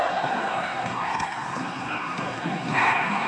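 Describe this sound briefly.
Basketball game in a gym: the ball bouncing on the court among repeated sharp knocks, under continual spectator shouting and chatter, echoing in a large hall.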